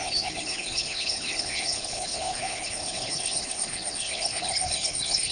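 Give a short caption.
Wetland animal chorus: a steady high-pitched insect trill with many repeating chirping and warbling calls layered over it.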